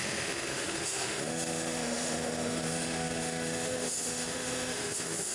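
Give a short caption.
Brush cutter engine fitted with a moped's stock muffler, running under load while cutting grass, its speed rising and falling several times. The exhaust is quite quiet.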